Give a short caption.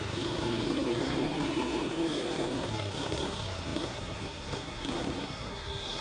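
City road traffic on a wet avenue.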